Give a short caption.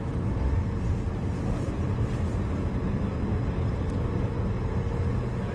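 Cabin noise of an Airbus A220-300 on its landing rollout, spoilers up: a loud, steady low rumble from its Pratt & Whitney geared turbofan engines and the airflow, heard from inside the cabin.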